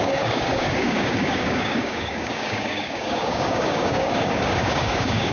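Small waves breaking and washing up a sandy beach, foam hissing over the sand. The surf eases off around the middle and swells again with the next wave.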